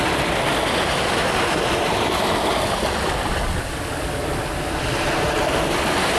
雙口, Lieyu Township - Sound of the waves
Sound of the waves
Zoom H2n MS+XY
4 November 2014, ~10:00